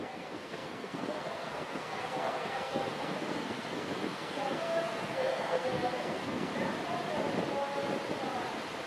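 Indistinct chatter of many voices on a station platform over a steady noise from a stationary KiHa 140 diesel railcar idling.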